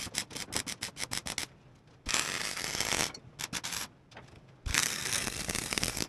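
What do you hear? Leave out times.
MIG welding arc crackling and hissing in short runs and tacks that start and stop abruptly.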